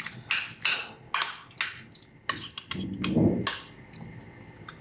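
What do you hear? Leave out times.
Spoon clicking and scraping against a small baking tray while stirring a thick, creamy vegetable-and-cheese sauce: a run of short, irregular clicks.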